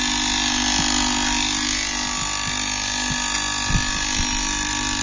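Hitachi 1.5-ton R22 air-conditioner compressor running steadily on test, a constant electric hum with a high hiss, drawing about 3.5 amps, which the owner takes as a sign that it is working normally. A few soft low knocks come about three and a half seconds in.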